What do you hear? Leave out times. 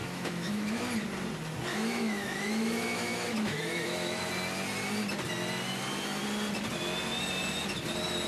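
Rallycross car's engine heard from inside the cockpit at racing speed, its pitch climbing through the revs and dropping again many times with gear changes and lifts for corners, ending in a long steady climb. Tyre and gravel noise runs underneath.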